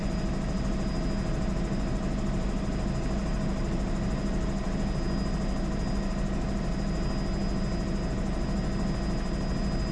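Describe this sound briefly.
Helicopter in flight heard from inside the cabin: steady engine and rotor drone with a thin high whine on top.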